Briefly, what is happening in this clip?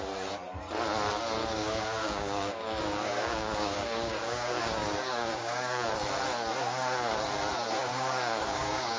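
Several motorcycles riding loops inside a steel mesh globe-of-death sphere, their engines running together with the pitch rising and falling over and over as they circle.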